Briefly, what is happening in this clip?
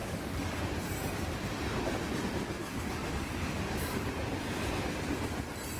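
Freight train of hopper cars rolling past close by: a steady rumble of wheels on the rails with clacking, and brief high wheel squeals now and then.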